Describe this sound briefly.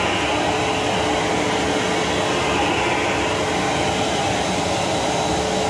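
Rowenta vacuum cleaner running steadily.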